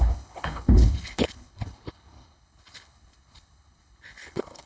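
Hands handling a stripped wire, butt connectors and crimping pliers: a few short clicks and knocks, the loudest a sharp knock about a second in, then faint small ticks.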